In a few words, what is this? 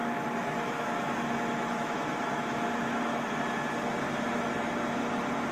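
crane truck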